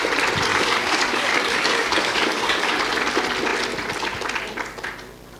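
An audience applauding, the clapping dying away near the end.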